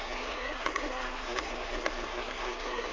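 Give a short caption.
Double-decker bus diesel engine running at idle as the bus manoeuvres slowly around the depot yard: a steady engine drone with a few sharp clicks scattered through it.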